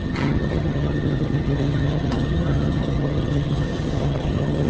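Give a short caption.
Airport concourse ambience.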